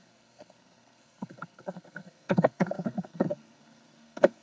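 Computer keyboard typing: a quick run of keystrokes, then one louder key press near the end.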